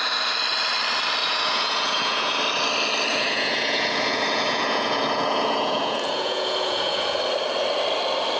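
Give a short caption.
Radio-controlled Claas Xerion 5000 model tractor, a rebuilt Bruder toy, driving through snow. Its motor and drivetrain whine steadily, the pitch rising and falling as it speeds up and slows down.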